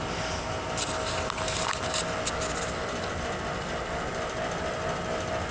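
Steady low rumble and hum of boiler-room machinery running, with two short clicks about a second and a half and one and a half seconds in.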